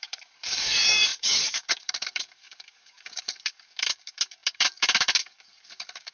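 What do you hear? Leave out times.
Hand work on a laminate floor: an irregular run of clicks, rattles and crackles as laminate planks and foil-backed underlay are handled and laid.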